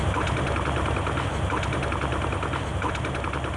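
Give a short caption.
Passenger train running at speed, heard from inside the carriage.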